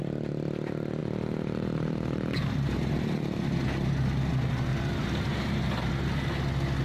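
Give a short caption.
Komatsu PC45MR mini excavator's diesel engine running under hydraulic load while digging and moving.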